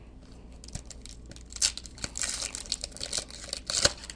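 Foil wrapper of a trading card pack being torn open by hand: crinkling with sharp crackles, busiest from about one and a half seconds in until a little past four, after a few light clicks.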